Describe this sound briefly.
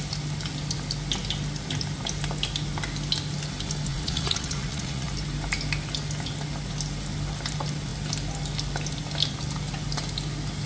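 Mutton goli kabab balls deep-frying in hot oil in a kadhai: a steady sizzle with a fine crackle of popping bubbles.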